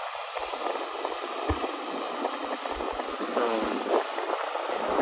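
John Deere STS combine harvesting soybeans close by: a steady, even running noise of the machine at work.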